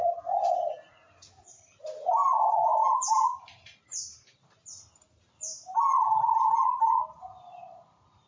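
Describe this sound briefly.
Zebra dove (perkutut) cooing.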